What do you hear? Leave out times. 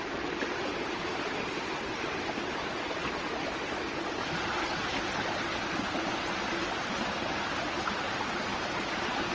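A forest stream flowing, a steady, even rush of water.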